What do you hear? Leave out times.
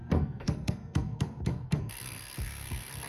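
Impact wrench working the castle nut on a Honda Foreman's rear axle.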